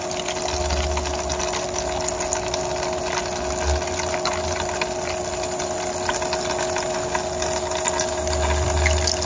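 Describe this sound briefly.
Water trickling and dripping from the feed tubes of a small solar-powered hydroponic pump system, circulating compost tea. A faint steady hum runs under it, with scattered small drips.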